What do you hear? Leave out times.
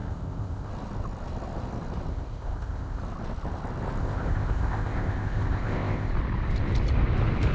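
Wind buffeting the camera's microphone on a moving road bike.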